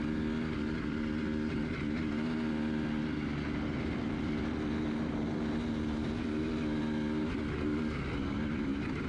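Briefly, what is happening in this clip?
2003 Honda CR250R's single-cylinder two-stroke engine under way on a dirt road.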